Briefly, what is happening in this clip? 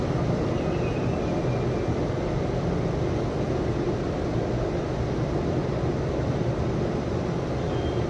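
Steady outdoor ambience of a large gathering: an even low rumble and murmur with no distinct events.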